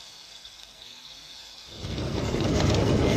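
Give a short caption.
Narrow-gauge steam locomotive heard from its cab.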